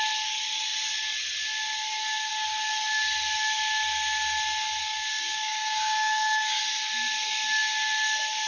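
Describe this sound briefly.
Electric paint spray gun running: a steady motor whine under a continuous hiss of air and paint from the nozzle.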